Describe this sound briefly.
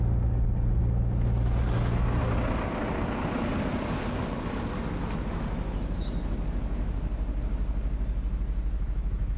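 Toyota car driving on the road, heard from inside the cabin: a steady low engine and road drone.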